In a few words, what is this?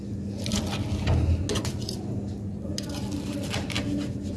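knife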